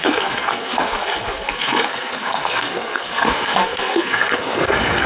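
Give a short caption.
Vervet monkeys splashing as they swim and play in a river.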